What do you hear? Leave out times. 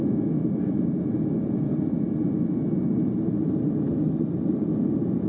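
Steady jet-engine and airflow noise inside the cabin of a Boeing 737-400 in flight after takeoff, its CFM56-3 turbofans running at climb power.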